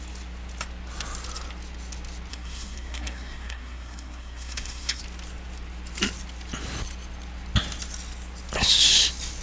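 Handling noises inside an opened MSX computer's plastic case during reassembly: scattered sharp clicks and taps from parts and cables being fitted by gloved hands, with a louder rustle near the end, over a steady low hum.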